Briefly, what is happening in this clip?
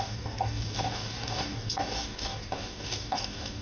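Mustard seeds and asafoetida sizzling in hot oil in a pan.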